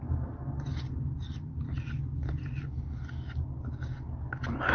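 Soft mouth sounds of a person eating Greek yogurt from a spoon: faint lip smacks and swallowing, with a louder breath near the end.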